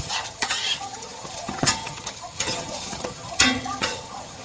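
Hamburger patties and a bun frying on a flat-top griddle, a steady sizzle broken by several sharp metal clinks and scrapes on the griddle, the loudest near the end.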